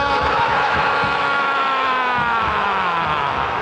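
A TV football commentator's long goal cry, one held note that slowly falls in pitch and fades after about three and a half seconds, over crowd noise.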